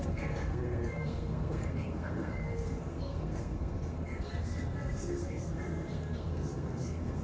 Ciudadela Bellavista, Guayaquil, Ecuador - From JML house
While waiting for lunch I decided to point the mics to the outdoor while me and friends talked about stuff. TASCAM DR100